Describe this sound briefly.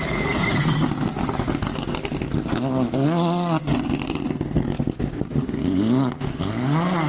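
Two rally cars at full throttle in turn, engine revs rising and dropping sharply at each gear change.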